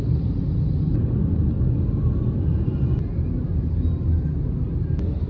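Steady low road rumble of a moving car heard from inside the cabin, with two short sharp clicks near the end.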